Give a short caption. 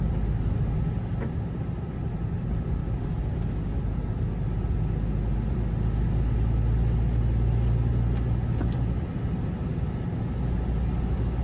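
Car driving along a narrow wet road: a steady low engine and road hum with tyre noise, its low note changing pitch a few times.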